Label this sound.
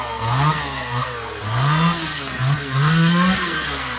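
engine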